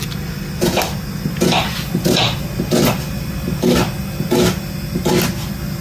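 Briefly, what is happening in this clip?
Plastic packaging crinkling and rustling.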